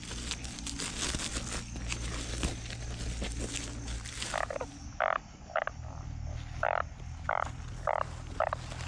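Plastic bag rustling as it is handled. About four and a half seconds in, a frog calls in a run of six or seven short, loud croaks.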